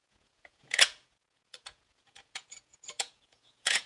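Sharp metallic clicks and clacks from the action of a Marlin 336 lever-action rifle being worked by hand. The loudest click comes about a second in, light ticks follow, and two quick clacks come near the end.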